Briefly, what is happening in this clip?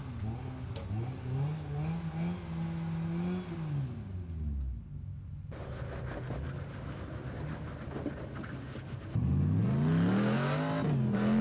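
Off-road 4x4 engines revving while crawling over rocks, the engine note rising and falling several times as the throttle is worked.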